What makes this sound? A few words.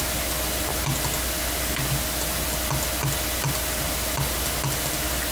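computer click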